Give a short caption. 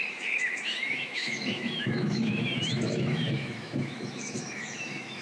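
Songbirds chirping and trilling continuously over a faint outdoor background.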